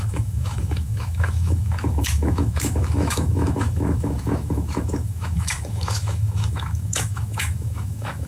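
A person chewing a mouthful of green onion kimchi (pa-kimchi), a dense run of irregular small crunches and clicks, over a low steady hum.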